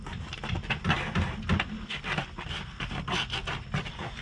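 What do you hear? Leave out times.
A hand patting a cat's fur on the lower back: quick, repeated soft thumps with a rustle of fur, close to the microphone.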